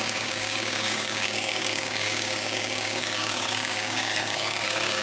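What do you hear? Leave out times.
Portable thermal fogging machine running continuously while it discharges fog, a loud, steady buzzing drone that holds one pitch.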